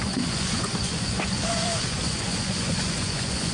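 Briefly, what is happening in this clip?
Long-tailed macaques giving short, soft squeaking calls now and then, each rising or falling briefly, over a steady high drone of insects.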